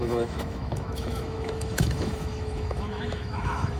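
A soccer ball struck hard once, a sharp thud about two seconds in, over a faint steady hum. A brief shout comes right at the start.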